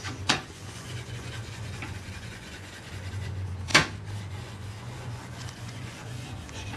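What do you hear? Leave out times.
Hand rubbing mineral oil into a flat wooden fish carving, a soft rubbing on the wood over a low steady hum. Five sharp knocks are scattered through.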